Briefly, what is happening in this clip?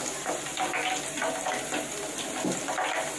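Curry leaves deep-frying in hot oil: a steady sizzle with frequent sharp crackles from the bubbling oil, as a wire frying strainer is stirred through them.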